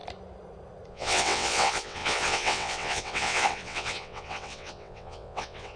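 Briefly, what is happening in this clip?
Clear plastic wrapping crinkling as it is handled, in several irregular bursts with quiet gaps between.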